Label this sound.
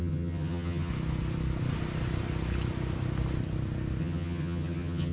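boat engine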